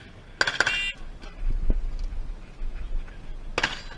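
A few sharp metallic clicks and clinks, one cluster about half a second in and another near the end, with faint handling noise between.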